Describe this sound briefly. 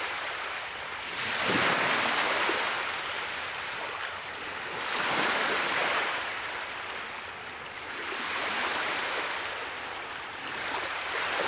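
Ocean surf.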